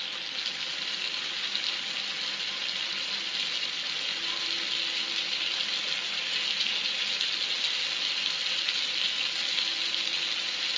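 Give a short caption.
Potato and eggplant pieces frying in spiced oil in a pot: a steady sizzle with fine crackling that grows slowly louder.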